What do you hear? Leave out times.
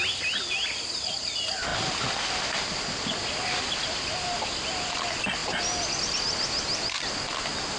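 Tropical mountain forest ambience: a steady high insect drone with birds calling in quick runs of falling chirps, and a few sharp snaps.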